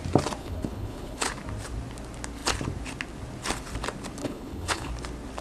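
Slime being squished and stretched by hand, giving sharp little pops and crackles about once a second, with softer clicks between.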